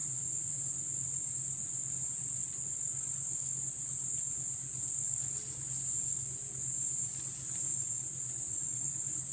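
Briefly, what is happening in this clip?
Steady, high-pitched chorus of insects chirring in the grass, unbroken, with a faint low hum underneath.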